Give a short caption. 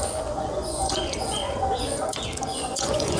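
Close-up mouth sounds of eating fish curry and rice by hand: wet clicks, smacks and sucks while chewing.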